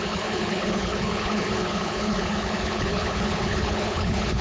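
Steady buzzing hum of about 200 light-show quadcopter drones hovering overhead together, like a massive swarm of bees. A brief thump near the end.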